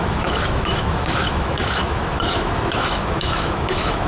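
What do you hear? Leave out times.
Bricklaying work on a steel scaffold: scraping and rubbing.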